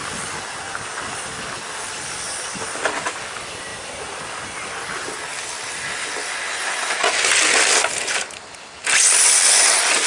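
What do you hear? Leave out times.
HPI Sprint 2 RC drift car with a brushless motor, running and sliding on its drift tyres across asphalt: motor whine and tyre scrub.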